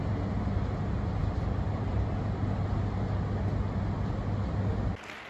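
Steady outdoor rumble of distant road traffic with a low hum. About four and a half seconds in it cuts abruptly to an audience applauding.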